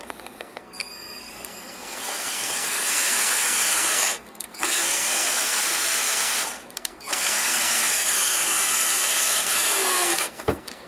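Cordless drill-driver running in three bursts of two to three seconds, driving self-tapping screws into the heel of a figure skate boot, its pitch sliding as the screw bites. Two sharp knocks near the end.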